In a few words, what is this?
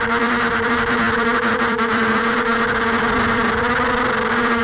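quadcopter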